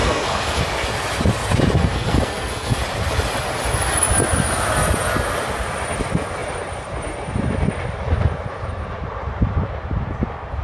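TGV Duplex double-deck high-speed train rolling past, its wheels knocking irregularly over rail joints and points under a steady rush of running noise. A thin high whine fades away, and the whole sound dies down as the train moves off.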